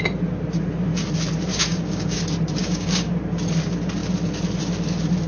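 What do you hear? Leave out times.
Metal spoon clinking and scraping against a foil-lined tray while spreading sauce, with short irregular clicks throughout. A steady low hum runs underneath.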